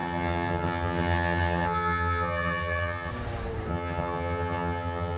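Two-tone emergency-vehicle siren: a high note, then a lower one, loudest about two seconds in, with fainter sliding tones before and after. Under it runs a steady low rumble of street traffic and wind.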